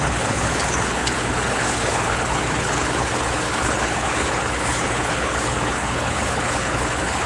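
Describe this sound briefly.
Diesel locomotive engine running steadily close by, a deep, even drone with exhaust rumble and no change in pitch.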